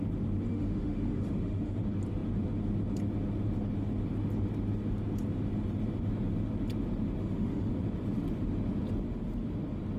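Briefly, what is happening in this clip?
Steady engine and tyre noise from inside a car cruising on an asphalt road, with a low even hum underneath.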